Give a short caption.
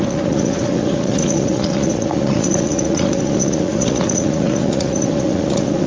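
Young kitten purring steadily, close up, with a few soft clicks.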